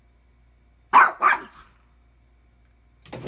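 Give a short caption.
Chihuahua barking sharply.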